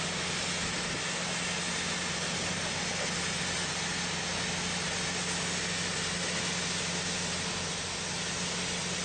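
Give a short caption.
Class 66 diesel locomotive and its container wagons passing on the rails: a steady low diesel hum and rolling rumble.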